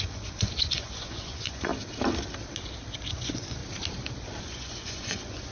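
Small, scattered clicks and taps as vanes are fitted by hand into the slots of an air impact wrench's motor rotor, with parts knocking lightly against the metal.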